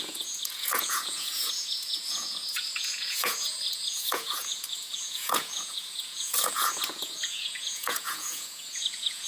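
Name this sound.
knife chopping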